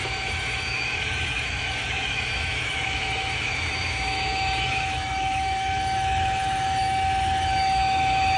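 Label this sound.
vacuum cleaner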